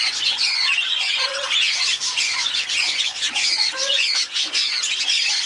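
A flock of budgerigars chattering and squawking without a break, with a short lower call repeating about every two seconds. A single knock sounds right at the start.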